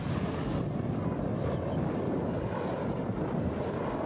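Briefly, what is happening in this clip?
Mil Mi-26 heavy transport helicopter hovering and flying low: a loud, steady rush of rotor and turbine noise, with wind buffeting the microphone.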